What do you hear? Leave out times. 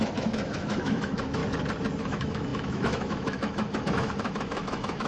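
Stainless-steel potato shredding machine running under load, its motor humming steadily while the spinning cutter slices potatoes into thin strips with a dense, rapid clatter.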